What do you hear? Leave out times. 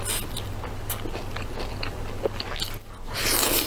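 Close-miked biting and chewing of sauce-covered braised meat on the bone: a dense run of wet clicks and smacks.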